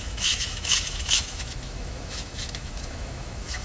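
Short, light scraping and rustling as balsa rotor blades are turned by hand on a thin metal shaft, three quick ones in the first second and a half, then a few fainter ones. A faint steady low hum lies underneath.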